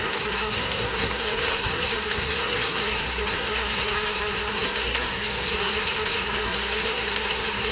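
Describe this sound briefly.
A couple of clicks.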